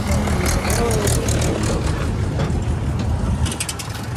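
Diesel farm tractor towing a trolley passes close on a gravel track, its engine running loudly with clattering rattles, then easing off somewhat as it pulls away.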